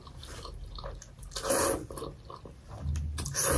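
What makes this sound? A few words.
eating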